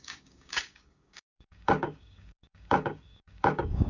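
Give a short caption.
Ingredients set down one after another on a tabletop: a round fruit, a glass bowl of pomegranate arils and a carton of fresh cream. About seven sharp knocks and taps, each with a short tail, separated by abrupt dead silences.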